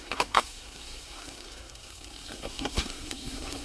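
Niner Jet 9 RDO mountain bike rolling over dirt singletrack, with sharp knocks and rattles as it hits bumps and roots, over a steady low rumble of wind and ride noise on the camera microphone.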